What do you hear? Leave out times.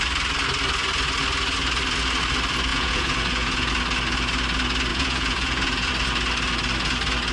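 Old tractor diesel engine running, heard from inside the cab.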